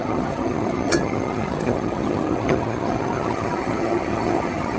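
Boat engine idling steadily while it warms up, with a sharp click about half a second in and a fainter one a little later.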